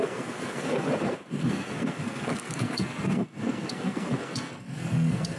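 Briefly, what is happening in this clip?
A 50cc motor scooter's small engine buzzes along at riding speed, mixed with wind noise on the microphone. The sound drops out sharply for an instant several times.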